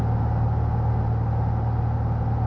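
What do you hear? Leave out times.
Steady drone of a light single-engine piston aircraft's engine and propeller, heard inside the cabin.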